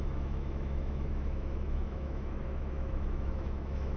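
Semi-truck's diesel engine and tyre noise heard from inside the cab while cruising at highway speed: a steady low drone with an even hum.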